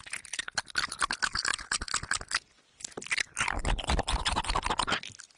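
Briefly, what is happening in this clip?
Close-up wet mouth sounds right on a binaural microphone's ear: dense clicking, smacking and crackling.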